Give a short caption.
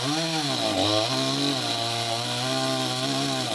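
Petrol chainsaw's two-stroke engine revving up and down.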